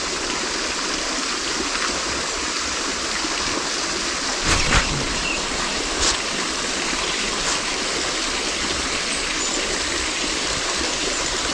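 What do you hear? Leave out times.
Steady rush of river water flowing.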